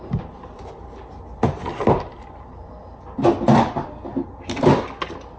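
Rummaging among makeup products: a handful of sharp knocks and clatters as cases and containers are moved about and handled, the loudest about two seconds in and again just under four seconds in.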